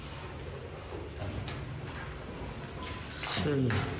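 A faint, steady high-pitched tone over quiet room background, with a short burst of a man's voice near the end.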